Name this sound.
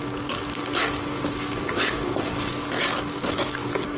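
stirring food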